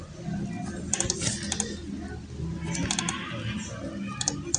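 Pen writing on a workbook page: light scratching and tapping strokes in a few short clusters, over a faint steady hum.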